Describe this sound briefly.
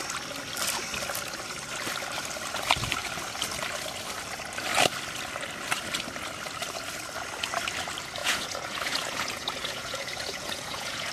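Hands sloshing and scooping in shallow muddy water, pushing it through a fine mesh net: steady trickling and running water broken by frequent irregular splashes.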